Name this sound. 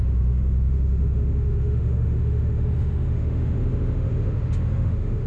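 truck engine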